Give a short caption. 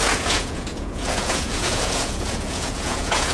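Dresser parts being handled and fitted together during assembly: a few sharp knocks.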